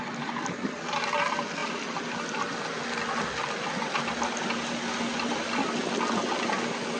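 Water moving and lapping, an even wash of noise, with a faint steady hum joining about halfway through.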